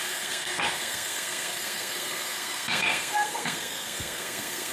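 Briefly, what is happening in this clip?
Steady room hiss with a few sharp knocks.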